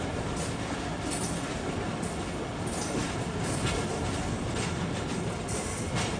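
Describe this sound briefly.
Passenger train coaches running at speed, heard from the open doorway: a steady rumble with regular clicks of the wheels over the rail joints.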